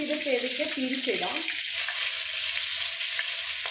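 Masala-coated sardines shallow-frying in hot oil in an iron pan, a steady sizzle, as a wooden spatula moves and turns them in the pan.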